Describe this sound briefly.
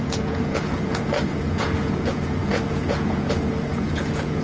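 Eating sounds: scattered small clicks and crackles from chewing and from fingers tearing crispy deep-fried pork leg. A steady air-conditioner hum runs underneath.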